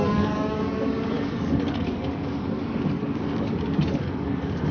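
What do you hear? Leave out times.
PAZ Vector Next city bus running along the road: steady engine and road rumble.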